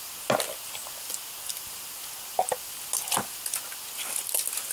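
Wet briquette mix being filled by hand into the form of a wooden briquette press: a few scattered short knocks and handling sounds, the loudest about half a second in.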